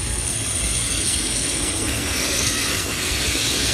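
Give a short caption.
Double-stack intermodal freight cars rolling around a sharp curve: a heavy steady rumble with high-pitched wheel squeal, several long squealing tones coming and going, from wheel flanges grinding against the rail on the tight curve.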